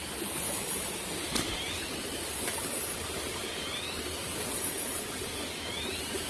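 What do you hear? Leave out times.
Steady rush of a forest stream.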